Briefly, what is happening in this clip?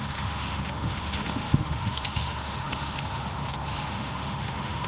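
Water from a garden hose pouring and trickling steadily into a plastic tub and the puddle around it, over a steady low hum.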